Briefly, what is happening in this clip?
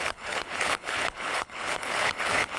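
Audience applauding, building up.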